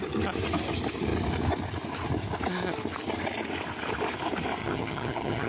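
Sun-dried corn kernels scraped across a concrete floor by wooden pushers, rattling and hissing in a steady, dense crackle of many small clicks.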